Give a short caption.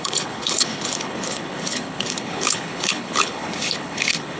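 Stencil brush working paint through a stencil onto a cabinet.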